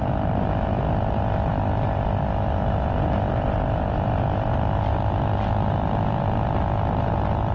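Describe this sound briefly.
Trailmaster Hurricane MB200X minibike's Tillotson 225cc single-cylinder engine running under way on the road.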